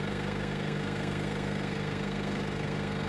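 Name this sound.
aquarium pump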